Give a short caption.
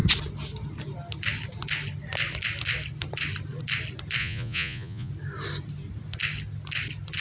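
Typing on a smartphone's on-screen keyboard: a quick, irregular run of short taps, about two dozen in all.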